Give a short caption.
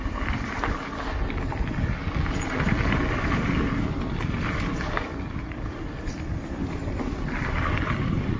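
Mountain bike rolling down a dirt singletrack: tyre noise on dirt and wind on the microphone, with a few sharp rattles and knocks as the bike goes over rough ground.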